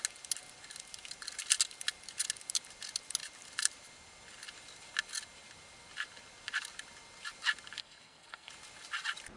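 Sped-up handling sounds: quick, irregular clicks and light scrapes of a tape dispenser, clear plastic angle strips and cardboard being handled and pressed together. They stop shortly before the end, leaving faint room tone.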